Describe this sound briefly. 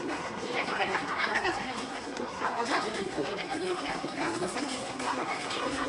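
Women talking in conversation over the background chatter of a crowd in a large hall.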